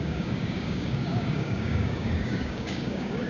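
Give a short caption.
Outdoor ambience: a steady low hum with a wash of distant people's voices.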